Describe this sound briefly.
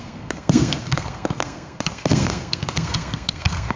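Aerial fireworks display: shells bursting one after another in quick succession, a dense run of sharp bangs and deep booms with hardly a pause.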